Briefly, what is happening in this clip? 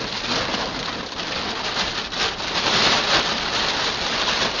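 Wet plastic tarp rustling and crinkling as it is pulled and gathered up by hand, loud in uneven surges.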